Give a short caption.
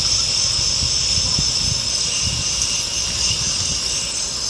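Steady high-pitched chirring of insects such as crickets, with an irregular low rumble underneath.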